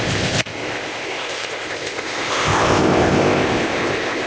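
Waves washing on a pebble shore with wind on the microphone, cut off abruptly less than half a second in. Then a hiss of splashing water swells and fades as water is poured from a large plastic bottle over a person's head.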